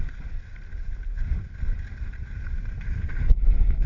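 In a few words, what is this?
wind on microphone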